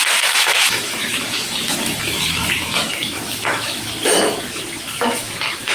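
Chopped onions and curry leaves sizzling in hot tempering oil with mustard seeds and dals in a non-stick pan. The sizzle is loud at first and dies down after about a second. A wooden spatula then stirs them, with scattered scrapes and taps against the pan.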